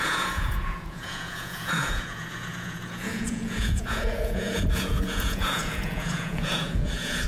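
A person breathing hard in short, rough gasps while moving fast, with several low thumps in the second half.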